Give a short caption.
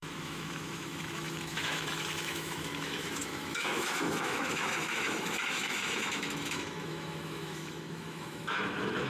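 Doosan crawler excavator's diesel engine running steadily under load, with sand and gravel rushing and clattering as the bucket digs and dumps into a steel tipper body.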